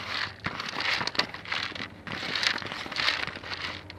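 Thin 2-liter plastic bottle crinkling and rubbing in the hands as it is worked off the mousetrap's plastic entrance fitting, in a run of short rustling bursts.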